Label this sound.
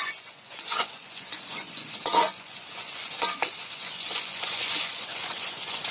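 frying food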